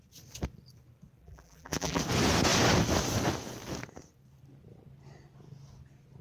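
Loud rustling and scuffing right against the microphone for about two seconds, preceded by a sharp click; the sound of something rubbing on or covering the recording phone.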